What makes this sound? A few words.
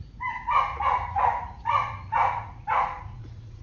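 dog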